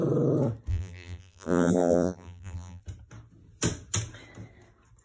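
A Shih Tzu vocalizing twice, each a drawn-out, throaty bark of under a second, the second about one and a half seconds in. A couple of sharp clicks follow about three and a half seconds in.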